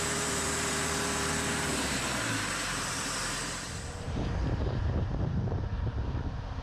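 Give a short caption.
Engine of a TimberKing 2520 band sawmill running steadily with a high hiss while the mill saws.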